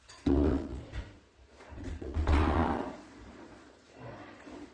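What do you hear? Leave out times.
Resistance-band bar kit being handled and moved: the bar, straps and metal clips knock and rattle.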